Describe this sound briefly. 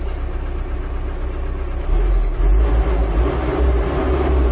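Heavy construction machinery's diesel engine running steadily.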